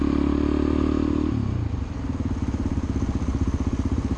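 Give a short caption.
Suzuki DR-Z400 single-cylinder four-stroke dual-sport motorcycle engine running as the bike rides on a gravel road. The engine note dips briefly several times.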